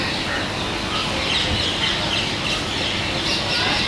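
Outdoor ambience: birds chirping over a steady background din, with faint voices in it.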